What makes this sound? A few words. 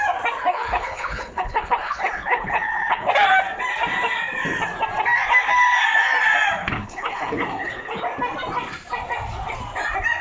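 rooster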